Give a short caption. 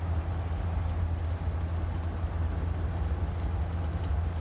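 A car being driven.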